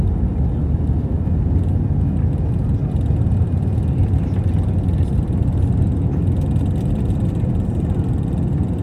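Airbus A320 jet engines at takeoff thrust, with runway rumble, heard inside the cabin during the takeoff roll: a steady, loud, deep noise.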